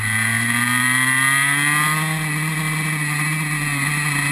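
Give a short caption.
KTM SX 144 two-stroke single-cylinder engine, ridden hard as a supermoto: its pitch climbs steeply under acceleration, drops sharply at each upshift.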